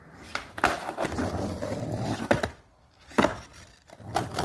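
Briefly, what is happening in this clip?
Skateboard wheels rolling over rough concrete in three runs, each broken by sharp clacks of the board's deck and tail hitting the concrete and curb.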